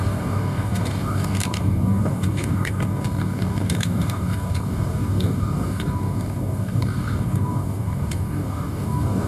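Steady low rumble of distant road traffic, with a run of small sharp clicks about a second in as a cat chews and licks its food from a plastic tray.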